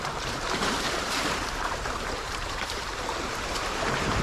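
Sea water washing and splashing over shoreline rocks, a steady rush that swells a little near the end, with a couple of small clicks.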